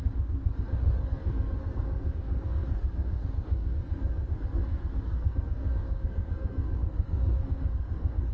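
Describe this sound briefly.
Steady low rumble and hum of a standing Amtrak passenger train with its diesel locomotives idling.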